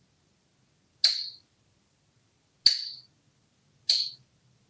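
African grey parrot making four short kissing smacks, about a second and a half apart.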